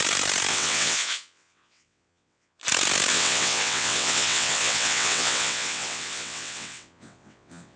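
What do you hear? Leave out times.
Handheld cordless power tool spinning the cylinder head bolts loose on a Honda CBR250R engine. It runs in a few short bursts.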